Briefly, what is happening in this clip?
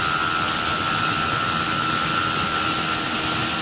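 Bajaj Pulsar 200 NS single-cylinder engine at high revs on a race track, heard from the bike with loud wind rush.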